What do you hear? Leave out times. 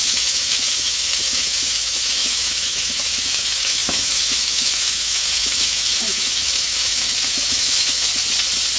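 Food sizzling steadily on a Blackstone flat-top griddle.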